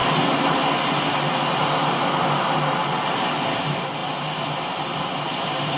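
Sea surf breaking and washing up a sandy beach: a steady rush of noise that eases a little midway.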